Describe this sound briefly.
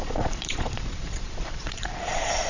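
Close-miked chewing and biting of hand-fed mouthfuls of rice and spinach curry: a steady run of wet mouth clicks, with several louder, sharper bites spread through.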